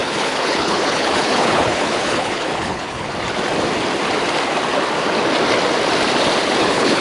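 Surf washing and breaking over the rocks of a jetty, a steady rushing with no pauses.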